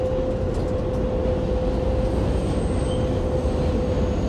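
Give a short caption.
New York City Subway 7 train running, heard from on board: a steady low rumble of wheels on rail under a constant hum.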